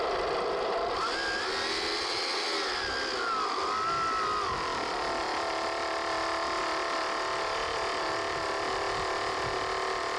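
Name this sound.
electric water pump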